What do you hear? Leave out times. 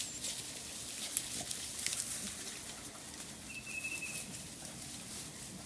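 Beagles working through dry leaf litter and brush: faint rustling and small twig snaps, with three short, thin, high whines.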